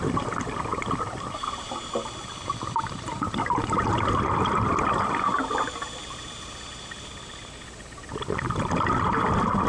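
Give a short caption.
Scuba diver breathing through a regulator underwater.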